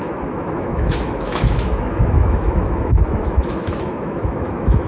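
Close-miked eating: a Choco Pie being bitten and chewed, with soft mouth clicks and low thumps, and a few brief crinkles of paper and foil wrapping as the food is handled and set down.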